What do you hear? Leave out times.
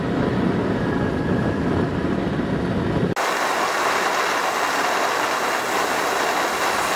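Steady road and tyre noise inside a moving car on a wet highway.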